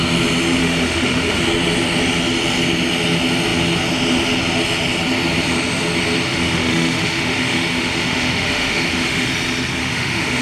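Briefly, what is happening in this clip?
An ATR72-600 turboprop's two Pratt & Whitney PW127M engines running at taxi power: a steady propeller drone made of several held tones over a rushing hiss.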